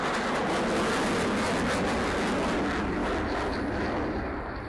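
Eurofighter Typhoon's twin Eurojet EJ200 jet engines running loud in a display pass, fading slightly near the end.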